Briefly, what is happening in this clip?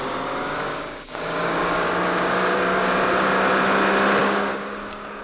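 A stereo vinyl LP of 1967 budget TV-theme recordings playing: a buzzing, engine-like tone glides slowly upward in pitch over a steady low note, swelling louder.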